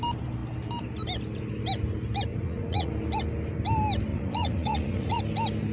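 A bird or other animal calling over and over in short arched notes, about two a second, over a steady low hum.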